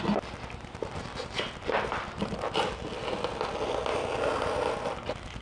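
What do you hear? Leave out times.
Smoke-tint vinyl film being unrolled, handled and cut with a blade: irregular rustling and crinkling of the plastic sheet, with a few sharp clicks.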